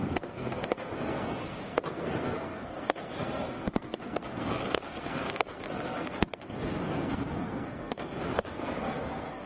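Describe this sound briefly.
Fireworks going off in the sky: frequent sharp bangs and crackling pops at irregular intervals over a continuous background din.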